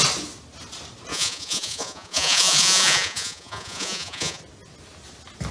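Rustling and scraping of straps and fittings being handled at the foot support of a SureHands ceiling-lift frame, with one louder, longer rustle about two and a half seconds in and a light knock near the end.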